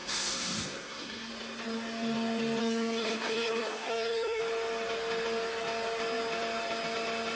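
CNC milling spindle running with a steady whine while it mills the edge of a glued hardwood panel. Two short, loud hisses come near the start.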